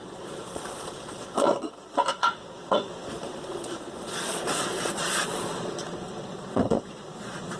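Steel wheel hub and bearing parts clanking and knocking as they are handled and set down: a loud knock about one and a half seconds in, a quick run of clinks right after it, and another knock near the end, over a steady low hum.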